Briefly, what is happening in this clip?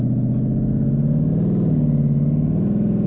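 Twin-turbocharged Coyote 5.0 V8 of a 2019 Ford Mustang GT running at road speed with its cat-back exhaust removed, heard from inside the cabin. It is a really loud, deep exhaust drone whose pitch rises and falls a little with the throttle.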